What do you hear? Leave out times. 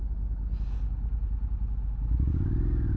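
Honda NC750X's parallel-twin engine running at low revs.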